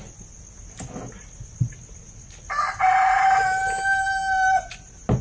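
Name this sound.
rooster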